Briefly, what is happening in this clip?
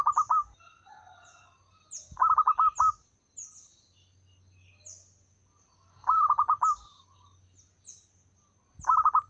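Zebra dove cooing: about eight short phrases of rapid staccato coos.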